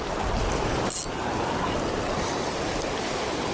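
Shallow sea water washing and splashing over lava rocks at the shoreline, a steady rushing wash.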